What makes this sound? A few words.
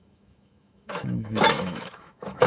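wiring harness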